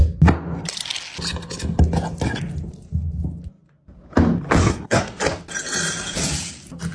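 Dry food tipped into a glass bowl: flour sprinkled in with light taps and a soft hiss, then after a brief silence about four seconds in, cornflakes poured from a box, pattering and rattling densely against the glass.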